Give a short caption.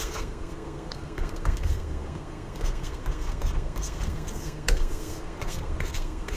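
Stylus writing on a tablet: a run of short scratches and taps as numbers are handwritten, with brief pauses between strokes.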